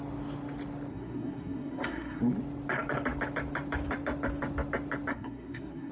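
Rapid run of wet mouth clicks from lip smacking while chewing, about eight a second for two and a half seconds and fading, with a single click before and after. A steady low hum runs underneath.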